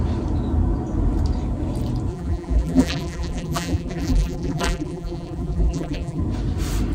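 Hands assembling a sandwich on a plate: a few soft clicks and taps as the top slice of bread is set on and pressed down, over a low steady room hum. The sound cuts off suddenly near the end.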